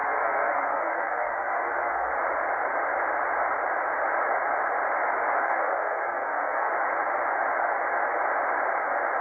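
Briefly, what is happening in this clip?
Static hiss from a Tecsun PL-990x shortwave receiver's speaker, tuned in single-sideband mode above the 27 MHz CB channels with no station heard.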